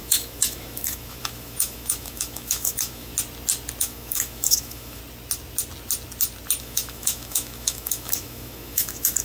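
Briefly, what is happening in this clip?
Toothpick tips on gloved fingers tapping a small glass shot glass.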